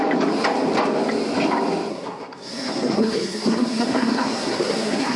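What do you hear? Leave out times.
Firewood drum cleaner (trommel) running: split birch logs clatter and knock continuously as they tumble in the rotating drum, over a steady machine hum.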